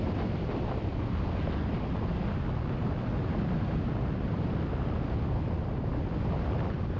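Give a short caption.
Wind buffeting a GoPro microphone at about 20 mph on skis, a loud steady rumble, with the repeated hiss and scrape of skis on packed, groomed snow through the turns.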